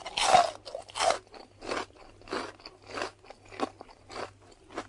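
Pani puri being chewed: crisp fried puri shells crunching in the mouth in a steady run of about eight crunches, roughly one every half second, the loudest about half a second in.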